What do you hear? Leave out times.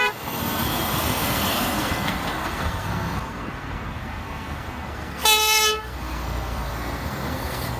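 Two short honks of a vehicle horn.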